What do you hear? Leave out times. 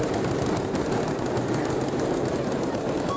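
Ride-on miniature train running along its track, a steady loud rolling noise of wheels on rails.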